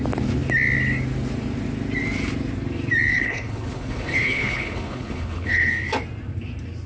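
White-rumped shama (murai batu) chicks, about eleven days old, giving short whistled calls, six of them at roughly one a second, over a steady low hum. A sharp knock comes about six seconds in.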